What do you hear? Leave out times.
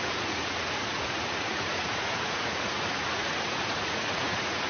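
Steady rain falling: an even hiss of many drops on a surface.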